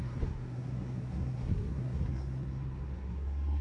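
Audi A4's turbocharged engine and three-inch exhaust with downpipe, heard from inside the cabin, pulling in a low gear with its Multitronic CVT in paddle-shift manual mode. The low drone gets louder near the end.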